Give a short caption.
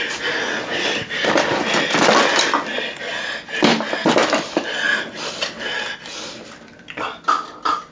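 A man coughing and gasping in distress.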